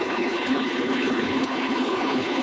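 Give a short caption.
Two clicks.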